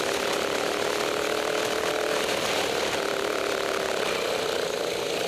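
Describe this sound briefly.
Rental go-kart engine at racing speed, heard from on board.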